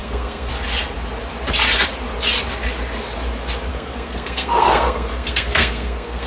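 Scattered movement noises of a person walking about between sets: short rustles and breaths, a brief voice-like sound a little past halfway, and a light knock just after it, over a steady low hum.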